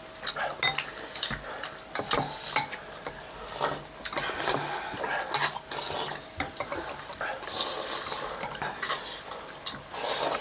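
Metal spoons and forks clinking now and then against glass bowls of noodle soup, with softer eating and slurping sounds between the clinks.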